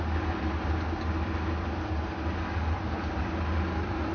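Steady low hum with a faint even hiss over it.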